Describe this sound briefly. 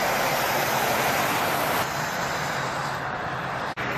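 Motor vehicle engines running under a steady rushing noise of wind and passing traffic.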